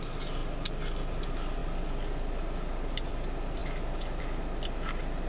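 Steady noise of a car running, heard inside the cabin as a constant hum and rush, with a dozen or so faint crisp crunches from a cracker being chewed.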